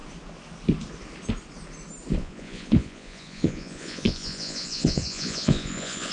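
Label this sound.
footsteps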